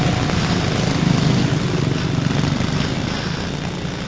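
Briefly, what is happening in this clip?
Quarter midget race cars with single-cylinder Honda 160 engines buzzing as they circle the track.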